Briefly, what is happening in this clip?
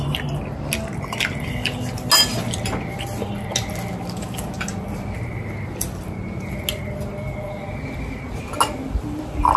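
Kitchen dishes and utensils clinking and knocking at irregular intervals.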